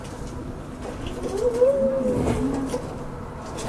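Dry brushwood twigs crackling lightly as they are handled and stripped by hand, with one short call that rises and falls in pitch about halfway through.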